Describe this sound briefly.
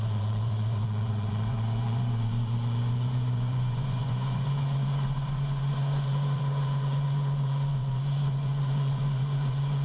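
Suzuki Bandit 650's inline-four engine running steadily while riding at road speed, with wind and road noise.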